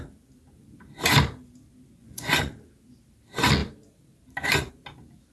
Sound effects > Objects / House appliances
A drain plug pulling and pushing.